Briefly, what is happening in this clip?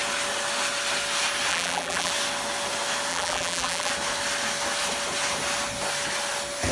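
Electric pet blower running steadily, blowing air through a cardboard-tube nozzle onto a wet parrot's feathers: an even rush of air with a constant motor whine.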